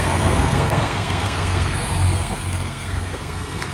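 Steady low rumble of idling semi-truck engines and traffic across a truck-stop lot, swelling and fading gently with no single vehicle standing out.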